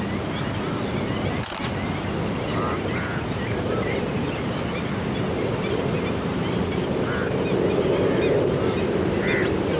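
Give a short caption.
Rural dawn chorus of frogs, insects and birds.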